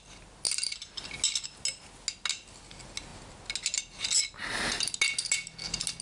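Steel spanners clinking as a 12 mm spanner is picked from a set on the bench, then scattered sharp metal clicks and a short scrape about four seconds in as it is fitted to the gas strut's end and turned to tighten it.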